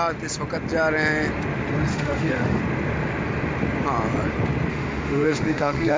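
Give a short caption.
Steady road and engine noise heard from inside a moving car with its window open, with a person's voice talking at times over it.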